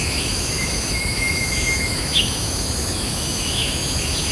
種瓜路, 桃米里, Puli Township - Birds sound
Birds called, Birds singing
Zoom H2n MS+XY
6 May 2016, 06:55